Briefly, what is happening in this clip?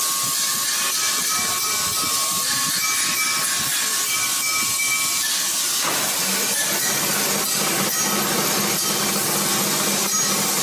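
Loud steady hiss throughout.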